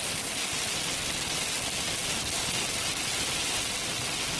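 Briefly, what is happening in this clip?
Heavy rain on a moving car's windshield and roof, heard from inside the cabin: a steady hiss, with the car's wet-road noise underneath.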